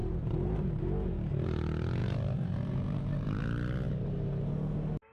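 Dirt bike engine revving and pulling away, its pitch climbing and falling twice as the throttle is opened and eased. It cuts off abruptly about five seconds in, giving way to a quieter steady hum.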